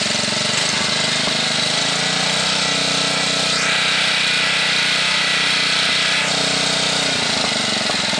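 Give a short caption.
Honda G100 single-cylinder four-stroke engine on a Power Trim lawn edger, cold-started: it catches at once and runs on steadily with a loud, rapid rattling beat, its note shifting a few times as it settles.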